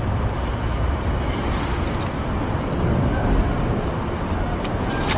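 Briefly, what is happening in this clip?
Steady low vehicle rumble.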